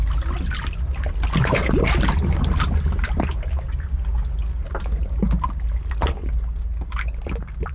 Bari old town - Bari old town suck and draw of waves on seafront rikrak
a greatday exploring Bari on our way back to England by train. After a wonderful seafood lunch we relaxed at the water's edge to the sound of the suck and draw of waves through the rikrak. Recorded to Olympus LS4 with roland binaural mics
Bari, Italy, 11 April, 13:31